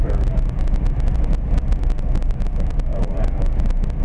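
SEPTA regional rail commuter train running at speed, heard from inside the passenger car: a loud, steady low rumble of wheels on the track with a constant irregular rattle and clicking.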